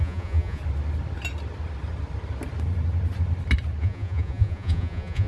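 Small metal carburetor parts and a hand tool clicking and clinking as they are handled: a few separate light ticks, the sharpest about two-thirds of the way through, over a steady low rumble.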